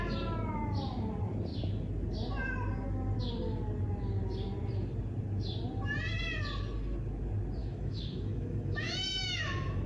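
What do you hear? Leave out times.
Cats yowling at each other in a territorial standoff.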